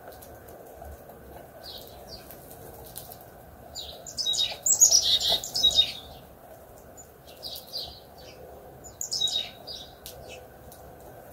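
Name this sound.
songbird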